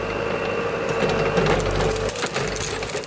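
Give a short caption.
Forest harvester with a Kesla 25RH head working: the machine's engine and hydraulics run with a steady whine that shifts slightly in pitch.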